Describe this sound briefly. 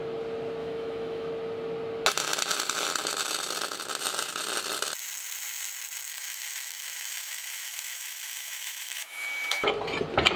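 Hand metalworking on steel vise parts, heard in several short cuts: steel clinking and knocking, rasping file strokes, and a stretch of harsh scraping noise, over a steady hum.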